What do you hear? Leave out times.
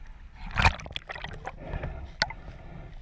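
Underwater sound heard through an action camera's waterproof housing: water churning and gurgling against the case, with scattered knocks.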